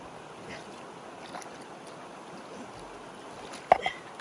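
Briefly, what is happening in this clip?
Rocks knocking and shallow water sloshing as stones are set onto a water pump's suction hose in a muddy streambed, with a few sharp knocks.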